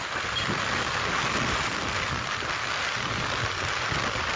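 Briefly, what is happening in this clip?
Steady rush of rain and road traffic, heard while moving along behind an intercity bus on a wet road.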